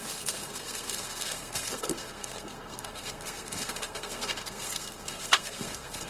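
Wet wooden skewers clicking and rattling against each other and the plastic tub as hands spread them in dye water, with the squish of wet crepe paper being wrung out. One sharper click comes about five and a half seconds in.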